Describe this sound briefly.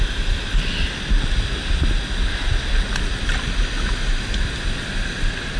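River current rushing and lapping against a rock, with the steady rush of falling water upstream and wind rumbling on the microphone.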